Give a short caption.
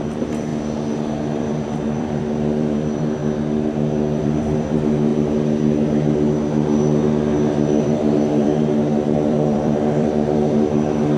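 Turboprop engines of a small twin-engine aircraft running steadily at idle.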